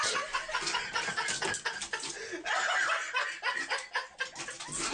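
People laughing off-camera in quick, choppy bursts.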